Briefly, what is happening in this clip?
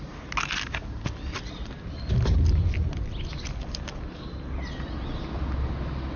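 A cat eating soft wet food, with scattered wet chewing clicks and smacks.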